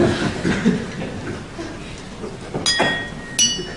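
Studio audience laughter dying away, then two short ringing clinks of tableware, about two-thirds of a second apart.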